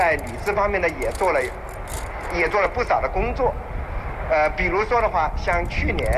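Speech from an AM radio broadcast picked up by a crystal radio and heard through its earbud: thin and muffled, with nothing above the upper mids, over a steady hiss. A few small clicks from snap-together circuit pieces being handled.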